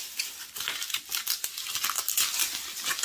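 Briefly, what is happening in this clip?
Plastic bubble wrap crinkling and rustling as it is handled and pulled open by hand.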